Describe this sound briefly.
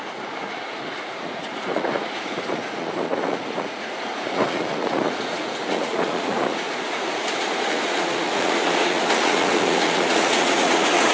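R68A subway train on an elevated steel structure.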